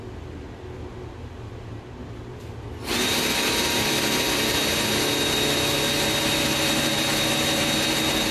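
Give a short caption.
Cordless drill boring pilot holes into an MDF drawer side for the drawer-slide screws. There are two steady runs.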